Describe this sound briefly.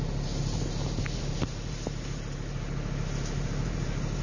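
A steady low machine hum that doesn't change, with a few scattered light clicks and taps.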